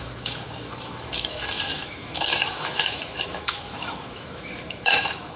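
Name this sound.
spoon and bowl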